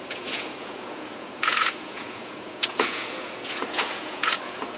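Camera shutters clicking in short scattered bursts, about seven times, the longest and loudest nearly two seconds in, over a steady hall hiss.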